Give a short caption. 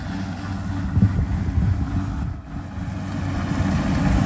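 Kubota DC-70 Plus combine harvester's diesel engine running steadily while harvesting rice, with wind gusting on the microphone.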